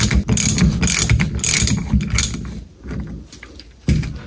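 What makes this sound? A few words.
ratchet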